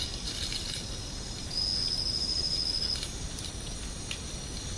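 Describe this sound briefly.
Red muntjac rustling and crunching dry leaf litter as it feeds and steps.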